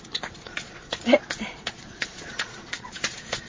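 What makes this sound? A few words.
eating sounds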